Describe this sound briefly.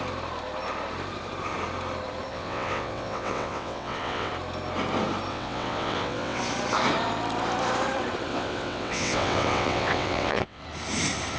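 Honda motorcycle engine running under wind noise on the camera microphone, its pitch rising and falling as it is ridden away.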